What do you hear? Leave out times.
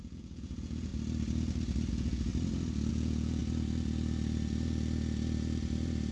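2018 Suzuki GSX-S1000F's inline-four engine through a full-system Hindle exhaust with megaphone muffler, revved in about eleven quick throttle blips, each rising sharply and falling back.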